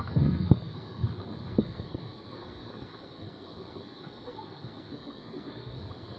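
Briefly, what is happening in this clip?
Water heard through a camera held underwater: muffled sloshing and gurgling as bare feet move, over a steady high hiss.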